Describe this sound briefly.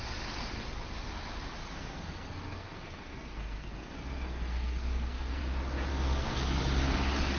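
Wind buffeting the phone's microphone over street traffic on a wet road.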